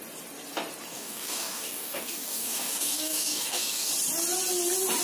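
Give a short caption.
Potato papad frying in hot oil in a metal kadhai.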